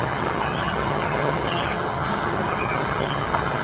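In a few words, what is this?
honeybees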